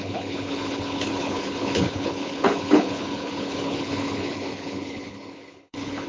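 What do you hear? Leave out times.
Spatula stirring and scraping whole lentils and spices in a pot.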